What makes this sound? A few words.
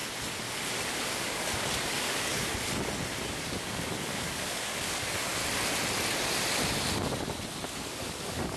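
floodwater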